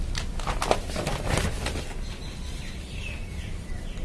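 Notebook paper pages being turned by hand, a few quick rustles and flaps of paper, the loudest about a second in and again at a second and a half.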